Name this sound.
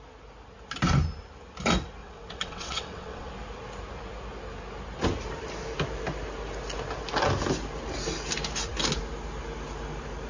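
safe door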